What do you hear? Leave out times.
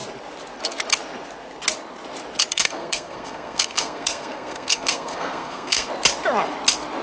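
A semi-automatic pistol failing to fire: a string of sharp metallic clicks as the trigger is pulled and the slide is worked, with no shot going off.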